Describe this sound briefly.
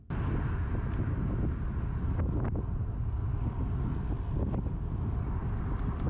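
Wind buffeting the microphone of a handlebar-mounted camera on a moving road bike, a dense steady rush mixed with road noise.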